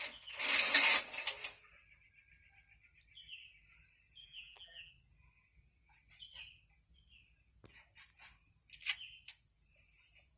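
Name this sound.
bird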